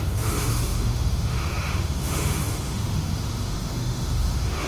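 Close breathing, a soft hissy breath about every two seconds over a low steady hum.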